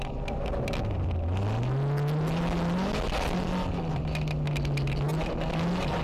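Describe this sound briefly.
Race car engine heard from inside the stripped cabin during an autocross run, very loud, its pitch repeatedly climbing and falling as the driver accelerates, lifts and changes gear.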